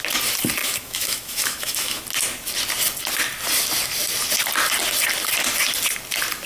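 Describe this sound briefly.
Silicone spatula stirring and scraping butter and sugar against a plastic mixing bowl, a fast run of grainy scraping strokes.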